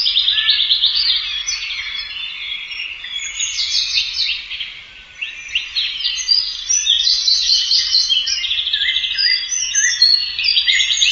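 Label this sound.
birds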